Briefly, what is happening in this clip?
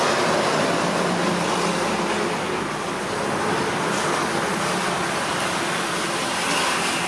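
Steady background vehicle noise, like road traffic, with a low engine hum.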